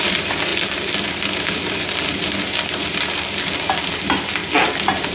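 Slices of egg-soaked cake French toast frying in a stainless steel skillet: a steady sizzle, with a few short knocks of a spatula against the pan in the second half.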